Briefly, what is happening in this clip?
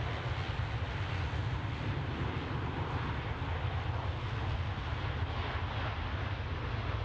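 Airbus A380's four jet engines during a landing: a steady jet roar on approach. It grows louder.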